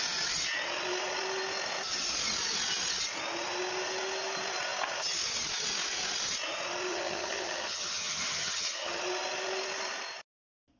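Table saw's circular blade cutting red melamine-faced particleboard: a loud, steady, noisy whir that swells and dips about every one and a half seconds, cutting off abruptly about 10 seconds in.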